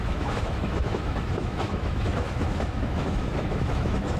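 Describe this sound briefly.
Railway carriages running along the track: a steady rumble of steel wheels on rail, with frequent irregular clicks and clatter from the wheels and rail joints.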